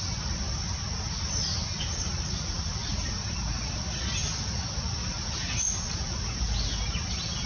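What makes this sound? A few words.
woodpecker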